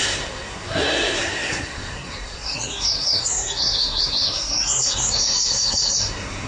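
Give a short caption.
Small songbird singing.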